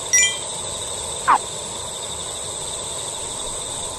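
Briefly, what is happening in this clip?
Lakeside dusk ambience: a steady high insect trill.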